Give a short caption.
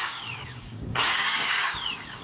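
Electric hand drill run in about six short bursts, its motor whine rising to full speed and falling away each time, as it drills into a motorcycle's metal ignition lock cylinder to get past the lost key.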